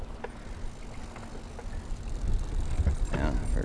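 Boat outboard motor running steadily at trolling speed, a low rumble with a faint steady hum.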